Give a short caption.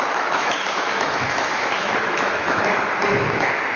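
Table tennis ball being played: sharp pinging clicks of the celluloid ball off bats, the table and the wooden floor of a sports hall. The clicks come in clusters.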